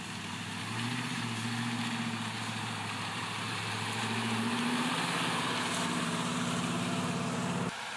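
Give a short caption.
Nissan GQ Patrol's engine running at low revs as it crawls up a rutted muddy track, growing louder as it nears.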